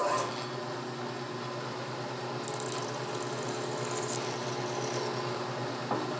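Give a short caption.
Small mill used as a drill press.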